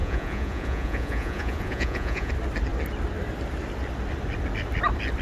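Ducks quacking in short, scattered calls, with one louder call about five seconds in, over a steady low rumble.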